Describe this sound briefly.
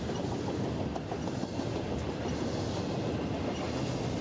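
Double-stack intermodal freight train's container-laden well cars rolling steadily past, with the repeated clickety-clack of wheels over rail joints.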